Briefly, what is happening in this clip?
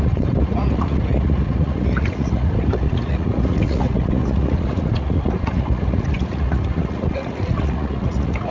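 Wind buffeting the microphone on open water: a steady, gusty, low noise with no engine heard.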